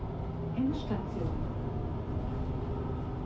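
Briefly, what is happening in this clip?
Onboard a 2014 Mercedes-Benz Citaro 2 LE city bus: the Daimler OM 936 h diesel engine hums steadily.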